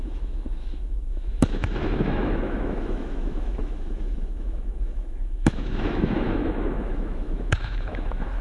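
Argento Mephisto category F2 firework battery firing: three sharp bangs a few seconds apart, the first two each followed by a second or so of crackling hiss as the shells break.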